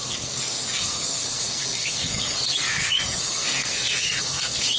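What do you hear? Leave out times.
A chorus of small birds chirping: many short rising chirps throughout, with a few quick trills, over a steady high hiss.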